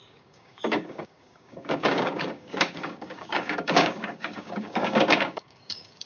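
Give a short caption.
Wooden slats of a slatted raft deck clattering and knocking against each other and the hull frame as the deck is laid down.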